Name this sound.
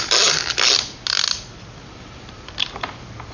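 ratchet wrench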